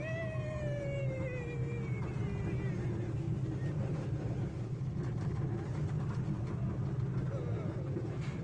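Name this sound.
roller coaster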